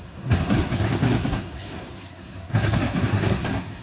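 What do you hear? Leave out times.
Freight train of covered hopper cars rolling past.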